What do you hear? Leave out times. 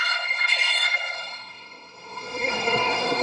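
Electric train's horn.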